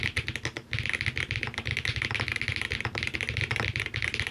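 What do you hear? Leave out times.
Fast, continuous typing on a custom Alice-layout mechanical keyboard: vintage Cherry MX Black housings with Boba U4T tactile stems, lubed with Krytox 203g0, in a leaf-spring mount with an FR-4 plate and GMK keycaps.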